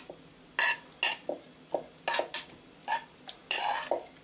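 A utensil scraping and tapping against a frying pan as fried liver and vegetables are tipped into a plastic blender bowl: a string of short, irregular scrapes and clinks.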